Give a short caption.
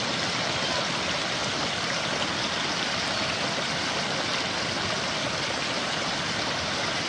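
A small brook running over little cascades of rocks and branches: a steady, even splashing of water.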